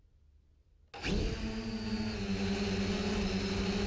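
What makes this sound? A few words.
drone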